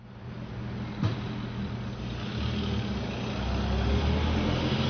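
A vintage car's engine running slowly, fading in and growing steadily louder, with a single sharp click about a second in.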